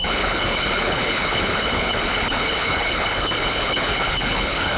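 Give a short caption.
Experimental noise drone: a dense, steady wall of hiss with several high held tones on top and a few sharp clicks scattered through it, with no beat.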